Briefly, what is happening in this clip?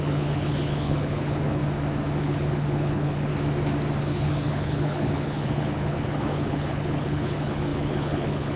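Steady low mechanical hum over an even background rush, unchanging throughout: the ambient drone of a large indoor arena.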